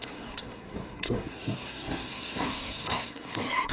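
Antique clock movement giving a string of sharp mechanical clicks about twice a second as it is handled, with a faint hiss in the middle and a loud handling knock just before the end.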